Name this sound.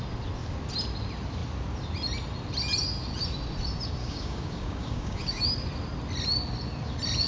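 bird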